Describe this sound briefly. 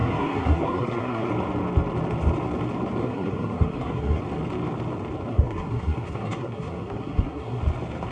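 Recorded drag-racing funny car with a 429 Ford V8, played back from a damaged cardboard record: a rough, noisy engine sound with irregular low thumps from the record's damage, slowly getting quieter.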